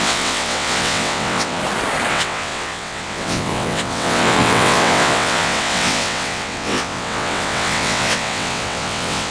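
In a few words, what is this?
waves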